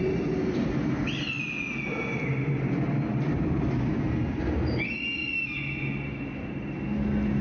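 Ride car rolling along its track with a steady low rumble. Its wheels squeal in high whines three times: briefly at the start, again about a second in, and a long squeal of about three seconds near the end.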